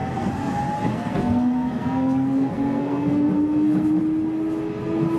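Electric train's traction motors whining and rising steadily in pitch as it accelerates, over the rumble of the running gear, heard from inside the car.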